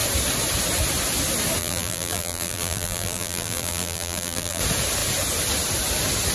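Waterfall pouring down a rock face and splashing onto boulders below: a steady rush of falling water.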